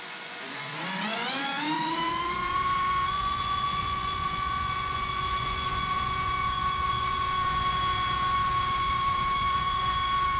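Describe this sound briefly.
LDpower 2305 2600kv brushless motor spinning a 5040 tri-blade propeller on a thrust stand, run on a 5S battery.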